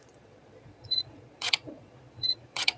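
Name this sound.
camera shutter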